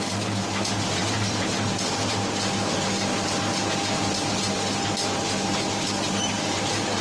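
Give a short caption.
Small petrol engine running steadily, driving a naswar-making machine, with the metal pan and linkage rattling and clattering throughout.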